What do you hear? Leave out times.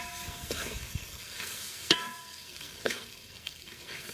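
Shrimp and egg stir-frying in a hot metal wok, a steady sizzle under repeated scrapes and knocks of the spatula against the wok, several of which make the wok ring briefly.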